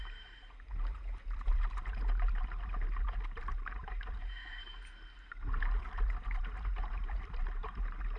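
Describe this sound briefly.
Diver breathing on a regulator or dive helmet at the water surface.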